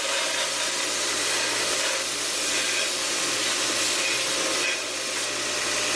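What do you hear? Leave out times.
Belt grinder running while a meat cleaver's wooden handle, walnut, is sanded down against the moving belt. A steady motor hum sits under the rasp of the belt on the wood, which swells and eases as the handle is pressed on and drawn off.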